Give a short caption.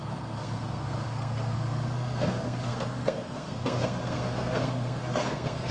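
Vintage electric tram approaching slowly on street track, its low running drone growing louder as it nears.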